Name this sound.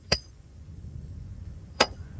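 hammer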